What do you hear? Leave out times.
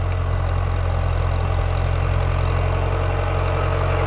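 Small crawler tractor's engine running steadily under load while it ploughs, getting louder as it comes closer.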